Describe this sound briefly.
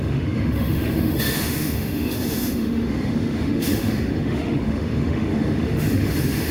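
Double-stack intermodal container well cars rolling slowly past, a steady low rumble of steel wheels on rail.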